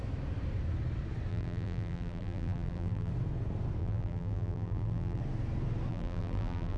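Steady street traffic noise: a continuous low rumble of passing vehicles with no single event standing out.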